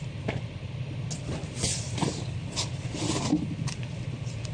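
Comic books being handled and sorted: short paper and plastic rustles, swishes and light clicks over a steady low hum, with one sharper knock about three seconds in.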